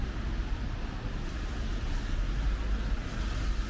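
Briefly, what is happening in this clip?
Steady city street traffic noise, with a strong deep rumble under an even hiss.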